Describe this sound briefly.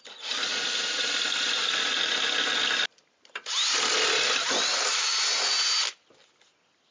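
Ridgid cordless drill with an 11/32-inch bit boring through a metal mower deck, enlarging a pilot hole.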